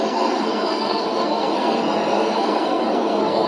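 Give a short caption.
LGB G-scale model Cargo Sprinter running on its track.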